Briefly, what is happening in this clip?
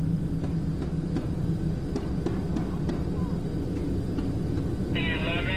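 Pontoon boat's outboard motor running steadily under way, a loud even low drone.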